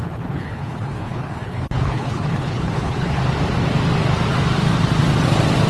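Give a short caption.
Motor vehicle engine rumble with road noise.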